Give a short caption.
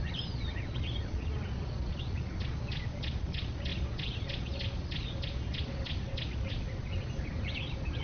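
Wild birds calling.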